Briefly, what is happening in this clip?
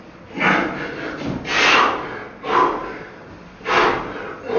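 Hard breathing under physical strain.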